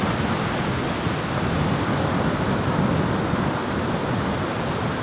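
Sea surf and wind: a steady rushing wash of breaking waves.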